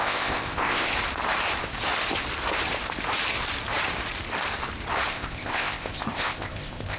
La Hulpe, Belgique - Dead leaves
Walking in a huge carpet of dead leave, in a marvellous forest.